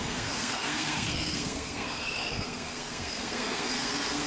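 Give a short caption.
Multirotor drone's electric motors and propellers buzzing as it hovers and drifts in the air.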